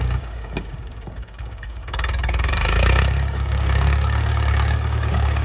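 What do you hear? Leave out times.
Massey Ferguson tractor's engine working under load as it pushes soil with a front dozer blade.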